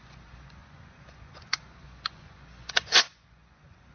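Sharp metallic clicks from handling a Saiga-12 semi-automatic 12-gauge shotgun as its detachable magazine is seated and the action readied. There are single clicks a little under two seconds in and just after two seconds, then a quick cluster about three seconds in. The cluster ends in the loudest clack with a brief ring, like the bolt slamming forward.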